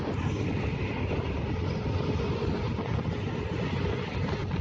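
Wind rushing over the microphone on a moving motorcycle, mixed with its engine and road noise, with a faint steady hum running underneath.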